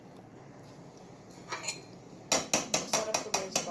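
A metal utensil clinking rapidly against cookware: about ten sharp strikes in quick succession, each leaving a short ringing tone, starting about two and a half seconds in.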